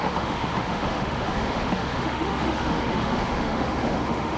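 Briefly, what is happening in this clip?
Bulldozer's diesel engine running steadily under work.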